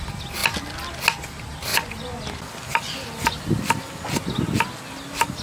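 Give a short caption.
Kitchen knife slicing roots on a thick wooden chopping block. Each stroke ends in a sharp knock of the blade on the wood.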